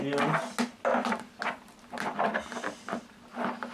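A flexible translucent plastic backdrop sheet being handled and bent gently over an aluminium frame: a run of short crackles and knocks, over a steady low hum.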